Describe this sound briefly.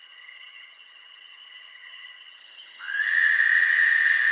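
Night ambience of chirping insects.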